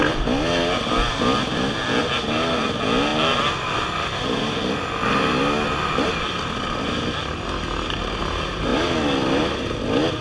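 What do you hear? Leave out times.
Dirt bike engines revving up and down at low speed, the camera rider's own bike loudest.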